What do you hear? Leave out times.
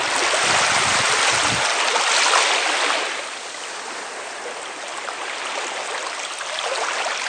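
Ocean surf breaking and washing up the beach.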